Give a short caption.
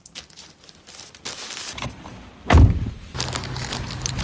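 A knitted jumper being handled and packed into a plastic postal mailer bag: rustling and crinkling in irregular bursts.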